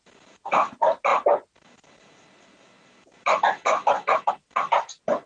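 Two runs of short, sharp animal calls: four in quick succession about half a second in, then a faster run of about a dozen from about three and a half seconds in.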